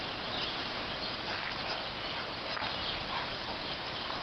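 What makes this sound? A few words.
ambience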